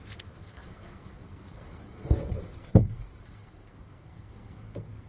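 Two sharp knocks about two-thirds of a second apart, the second the loudest, as a small white perch is brought aboard a plastic kayak and handled. A low steady rumble runs underneath.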